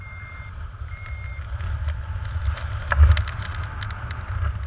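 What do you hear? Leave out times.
Airflow buffeting the helmet camera's microphone during paraglider flight.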